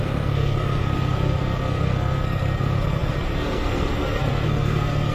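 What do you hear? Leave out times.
Motor vehicle driving on the road: a steady engine sound with road noise, the engine note shifting several times as it speeds up and eases off.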